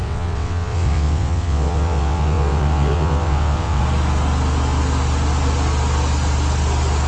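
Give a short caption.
High-pressure drain jetter's engine running steadily with a deep, even drone.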